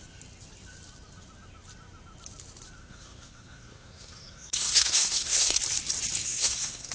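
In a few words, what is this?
leaf litter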